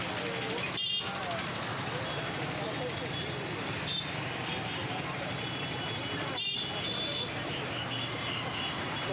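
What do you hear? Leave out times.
A group of men talking over one another at close range.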